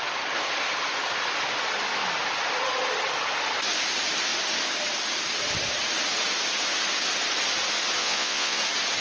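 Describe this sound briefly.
Ribbon Falls, a thin waterfall, pouring and splashing onto moss-covered rock in a steady rush of falling water.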